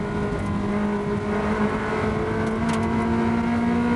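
Ferrari 360 Challenge race car's V8 engine at high revs, heard from inside the cockpit: one steady note that climbs slowly in pitch in the second half as the car accelerates.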